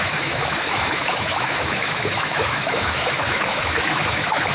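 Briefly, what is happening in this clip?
Shallow forest stream running steadily over rock slabs, a constant rush and trickle, with scattered small splashes and drips as water is stirred in the pool.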